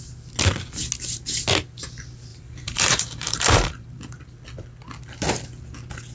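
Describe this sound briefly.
Snack wrapper being handled, crinkling and rustling in a series of short bursts.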